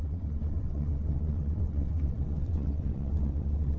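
Steady low rumble of a car driving along a dirt road, heard from inside the vehicle, with wind buffeting the microphone.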